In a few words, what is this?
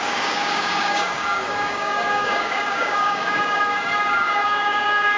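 siren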